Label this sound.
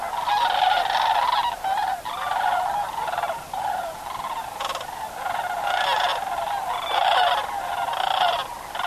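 sandhill crane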